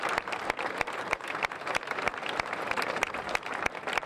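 Crowd applauding, with many overlapping hand claps.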